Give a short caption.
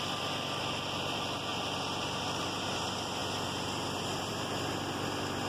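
A wheat thresher driven off the PTO shaft of a New Holland Fiat 640 tractor, running steadily while threshing, together with the tractor's diesel engine working under the load. It is one continuous, even machine drone with steady tones and no breaks.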